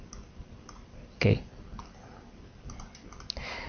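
A few faint computer mouse clicks, clustered about three seconds in, with a brief soft rustle after them.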